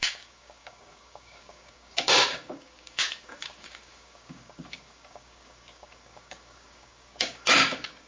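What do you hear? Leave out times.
Hand staple gun firing staples through thin plywood gussets into a wooden wing rib: about eight sharp snaps, some in quick pairs, spread unevenly.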